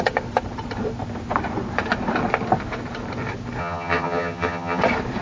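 Scattered light clicks and knocks of hands working at wiring and plastic cab panels, with one sharper knock about four and a half seconds in. A steady low hum runs underneath.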